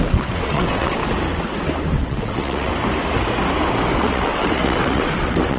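Sea waves washing over the rocks along the shoreline, with wind buffeting the microphone in a steady low rumble.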